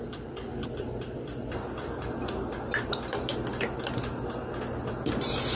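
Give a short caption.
Olive oil poured from a glass bottle into a metal pan, with a few soft clicks and glugs as it pours.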